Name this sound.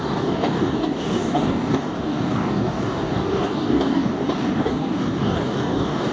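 diesel train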